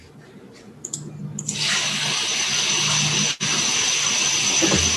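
Steady hiss of a remote participant's open microphone fading in about one and a half seconds in, with a faint high steady whine in it and a momentary dropout near the middle.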